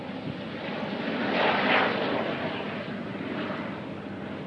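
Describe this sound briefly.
Jet noise from an Airbus A380 in flight.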